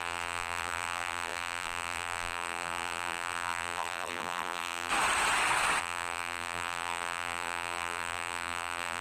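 Flowing water rushing steadily, with a faint steady high whine above it. A brief cluster of clicks and knocks comes about three and a half seconds in.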